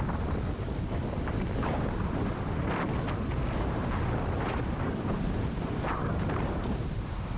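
Wind buffeting a cyclist's action-camera microphone while riding, a steady low rumble with a few brief rushes of hiss. The sound cuts off abruptly near the end.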